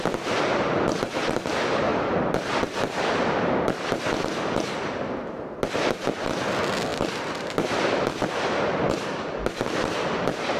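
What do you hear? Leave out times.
Professional fireworks display firing continuously: many sharp bangs in quick, irregular succession over an unbroken rushing noise from the launches and bursts.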